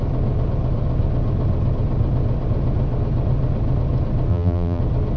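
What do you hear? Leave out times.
Mitsubishi Fuso KL-MP35JM city bus's naturally aspirated 12.9-litre 6M70 inline-six diesel idling steadily, an even low rumble heard from inside the bus.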